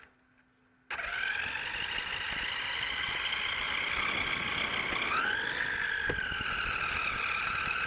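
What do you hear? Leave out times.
Radio-controlled racing saloon car heard from on board, its motor and drivetrain whining over rolling tyre noise on tarmac, the whine rising and falling in pitch with speed.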